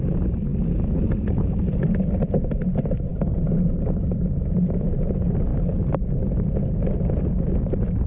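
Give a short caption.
Mountain bike ridden along a trail, picked up by a GoPro mounted on the bike or rider: steady tyre and wind noise on the microphone, with frequent rattles and knocks as the bike goes over rough ground.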